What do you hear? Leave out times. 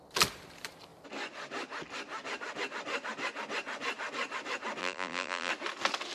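A hand saw cutting through a dead fallen branch with a run of quick, even strokes while firewood is being processed.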